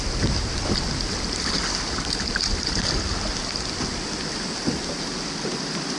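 Wind buffeting the microphone of a camera on a drift boat's bow, over river water rushing along the hull, with scattered small ticks of water drops. The wind rumble eases about four seconds in.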